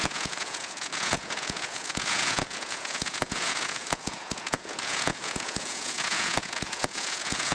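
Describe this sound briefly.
Consumer fireworks going off: a dense, irregular run of sharp bangs and crackling reports that goes on without a break.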